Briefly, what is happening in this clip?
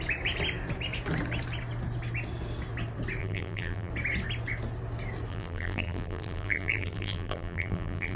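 Domestic ducklings peeping: many short, high peeps, often in quick runs, over a steady low hum.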